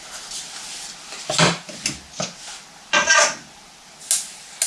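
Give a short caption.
Kitchen utensils knocking and clinking.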